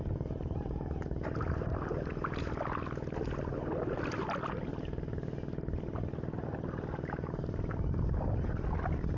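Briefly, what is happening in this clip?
Engine of a motorized bangka, a small outrigger boat, running at a steady speed: an even, low drone.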